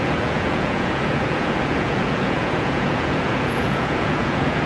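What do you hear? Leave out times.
Steady room noise: an even hiss with a faint low hum and no changes.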